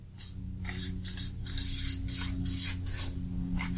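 Felt-tip marker scratching across flip-chart paper in quick short strokes, about four a second, as letters are written.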